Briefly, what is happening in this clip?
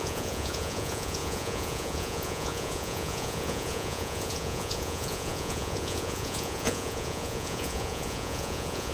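Heavy rain falling steadily: a continuous hiss.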